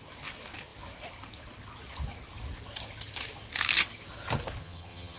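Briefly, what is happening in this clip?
Irregular crisp snaps and crunches of a banana flower being stripped of its bracts by hand and cut with a small knife.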